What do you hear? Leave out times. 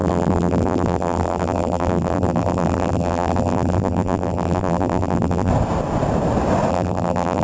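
Heavy surf from a storm-driven sea breaking on rocks and a seawall.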